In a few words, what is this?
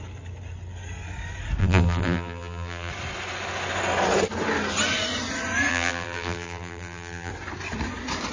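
RC truck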